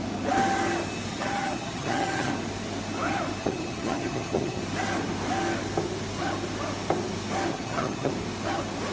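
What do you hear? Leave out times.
VulcanTec FC-500VC flatbed cutting plotter at work creasing card.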